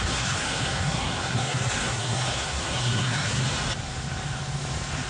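A passenger train climbing a steep grade, heard from an open coach doorway: a steady low rumble of the locomotive working hard, like a bus labouring uphill in a low gear, over the running noise of the coaches. About three and a half seconds in, the higher hiss drops off abruptly.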